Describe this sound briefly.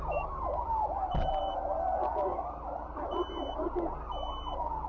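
Emergency-vehicle siren wailing over traffic.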